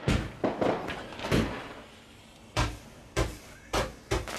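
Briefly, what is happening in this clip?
Fireball Roman candle firing its shots one after another.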